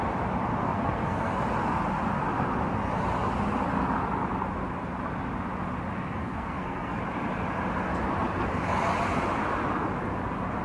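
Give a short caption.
Steady road traffic noise from cars on a highway, swelling and fading as vehicles pass.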